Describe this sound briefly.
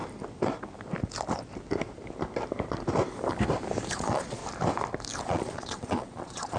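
Close-miked chewing and crunching of an Oreo-cookie-and-cream ice box dessert, with many irregular crisp crunches.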